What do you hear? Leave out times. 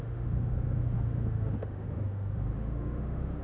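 Motorcycle engine running steadily while riding along, with wind and road rumble.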